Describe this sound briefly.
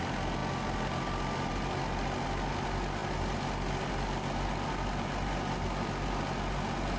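Ghazi tractor's diesel engine running steadily under load, driving a wheat thresher through its PTO shaft and belts, with the thresher's drum and sieves adding a constant mechanical drone.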